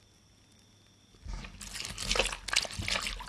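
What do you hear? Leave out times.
Raw octopus being squeezed and rubbed by hand in a wooden bowl of floury water, the scrub that cleans off its slime.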